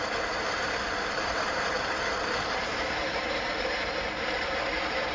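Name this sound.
static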